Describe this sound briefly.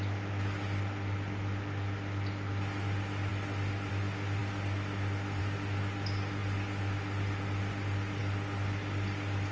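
Steady electric hum of an aquarium pump with a constant hiss, pulsing slightly and evenly in loudness.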